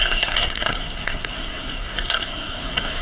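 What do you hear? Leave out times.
Waves washing on the rocks give a steady background.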